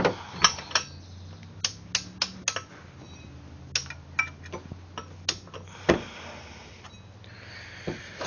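Metal clicks and clinks of a 24 mm 12-point socket, 3-inch extension and half-inch drive torque wrench being fitted together onto a crank bolt, about a dozen sharp knocks. They are followed near the end by a softer rustling scrape.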